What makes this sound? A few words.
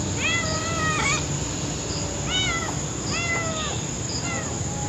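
kitten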